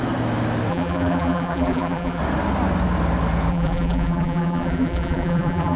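Heavy truck's diesel engine under load as the truck drives off. The engine note sinks over the first few seconds, then climbs again from about four seconds in.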